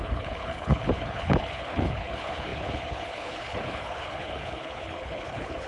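Wind rushing over the microphone with a steady road rumble while riding a 2500-watt electric scooter on rough asphalt, with a few sharp knocks over the first two seconds.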